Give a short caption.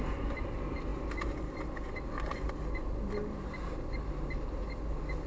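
Steady low hum inside a car idling at an intersection.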